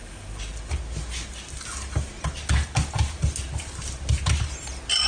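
Oiled hands pressing and spreading thin, layered msemen dough on a countertop: irregular soft taps and low thuds of palms and fingers on dough and counter, with a brief sharper clink near the end.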